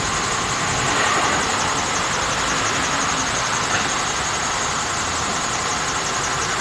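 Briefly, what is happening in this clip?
Belgian level-crossing warning bells ringing steadily in a fast, even pattern while the crossing is closed. The idling engines of cars waiting at the lowered barriers run underneath.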